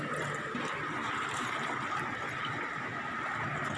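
Steady hum of boat machinery with water sloshing around the hull, and a few sharp knocks near the end.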